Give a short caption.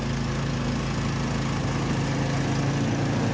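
Craftsman 26-inch two-stage snowblower's single-cylinder engine running steadily under load while its auger and impeller throw snow.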